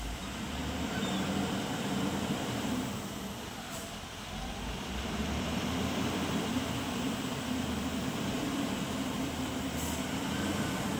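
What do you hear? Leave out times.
LiuGong wheel loader's diesel engine working under load, revving up and easing off in several long swells as it pushes into the pile and lifts the bucket.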